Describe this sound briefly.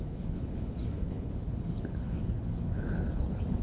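Steady low outdoor rumble with a few faint, short high chirps scattered through it.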